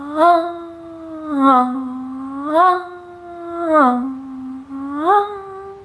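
A woman humming one continuous note that snaps up or down to a slightly different pitch about once a second, five times, each quick slide marked by a sharp swell in loudness. It is a vocal demonstration of a staccato articulation, the glide between notes made extremely fast.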